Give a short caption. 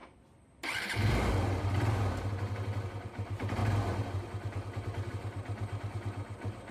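Honda Unicorn 150's single-cylinder four-stroke engine turned over by its freshly repaired electric starter motor.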